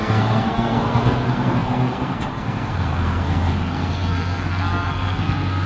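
Steady low hum of a car engine running, with the noise of road traffic.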